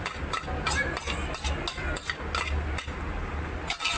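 Beaten egg cooking in hot oil in a non-stick pan on a gas stove, with irregular crackling pops and light clinks, about three or four a second.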